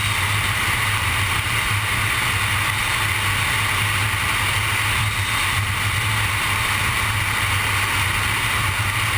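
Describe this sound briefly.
Steady road noise of a car cruising: tyre and wind noise over a low hum, at an even level with no changes.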